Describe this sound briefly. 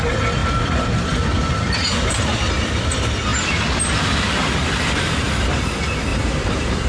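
Manx Electric Railway electric tram arriving along the track.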